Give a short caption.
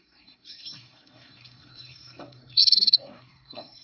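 Female canary calling for a male.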